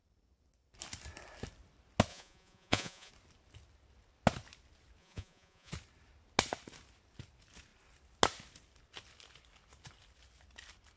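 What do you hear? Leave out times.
Small axe chopping dead wood.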